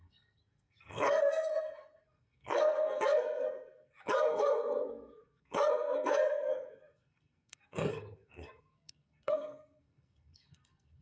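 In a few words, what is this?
dog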